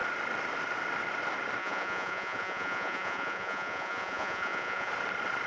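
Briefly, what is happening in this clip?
Suzuki SV650S V-twin motorcycle cruising at steady speed, heard from a camera mounted on the bike: a steady rush of wind and road noise with a constant high tone running through it.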